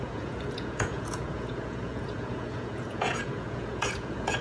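Metal spoon and fork clinking against a dinner plate while eating: a sharp clink about a second in, then a few more clinks near the end.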